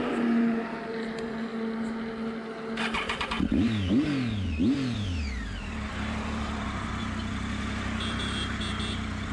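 Triumph Tiger motorcycle engine idling, then pulling away about three and a half seconds in, revving up and dropping back three times as it shifts up through the gears, then running steadily at cruising speed.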